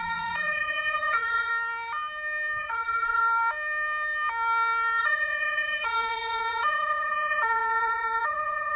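German fire engine's two-tone siren (Martinshorn) sounding, alternating steadily between a lower and a higher note, changing a little under once a second.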